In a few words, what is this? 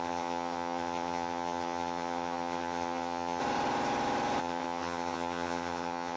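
spray gun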